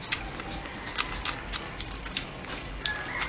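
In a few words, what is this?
rooster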